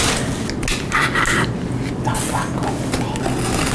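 Plastic bag crinkling briefly as it is pulled off, then a few sharp clicks and short scrapes of hands handling packaging.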